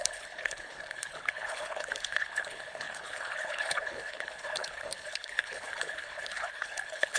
Bundeena, NSW, Australia - (Spring) Inside Bundeena Bay At Midday
I'm not sure what all the sound sources are. There were lots of little fish around the microphone so I'm assuming they were one of the vocalists.
Two JrF hydrophones (d-series) into a Tascam DR-680.
Bundeena NSW, Australia, September 2014